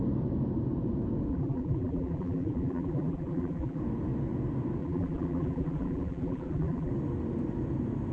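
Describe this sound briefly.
Steady cabin noise inside a Boeing 737-800 on descent: the rush of airflow and the low drone of its CFM56 turbofan engines, heard from a window seat beside the wing.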